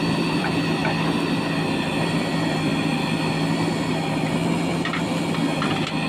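JCB 3DX backhoe loader's diesel engine running steadily under load while the backhoe arm digs soil. A few short knocks come about five to six seconds in.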